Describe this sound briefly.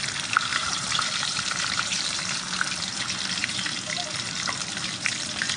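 Whole sea fish shallow-frying in hot soybean oil in an aluminium wok.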